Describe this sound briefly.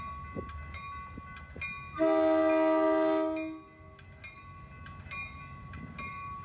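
Metra commuter train's horn sounding the grade-crossing pattern: long, long, short, long, each blast a loud multi-note chord.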